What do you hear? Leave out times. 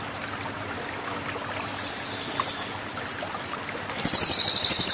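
Caged cililin songbird from Sumatra singing loud, high-pitched rapid trills in bursts. A long trill opens and another closes the stretch, with two short ones between, over a steady background hiss.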